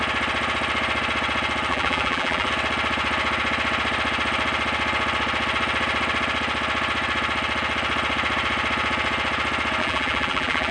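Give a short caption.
Small boat engine running steadily at an unchanging speed, loud and even throughout.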